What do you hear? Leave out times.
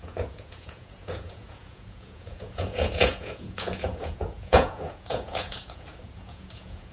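Fork and butter knife cutting a flaky croiffin on a ceramic plate: crackle of crisp pastry layers with scattered clicks and scrapes of metal cutlery on the plate.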